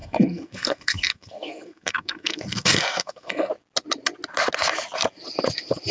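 Small cardboard trading-card boxes handled by hand on a desk: a run of light taps, clicks and rustles as they are picked up and set down, with a longer scraping rub near the end.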